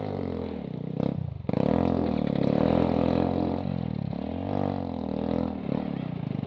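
Motorcycle engine running with the revs rising and falling unevenly. The revs drop sharply about one and a half seconds in, then pick up again.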